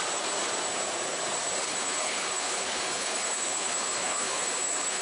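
Steady roar of a lobster boat underway in strong wind: engine, rushing water and wind on the microphone blended into one even noise, with a thin high whine over it.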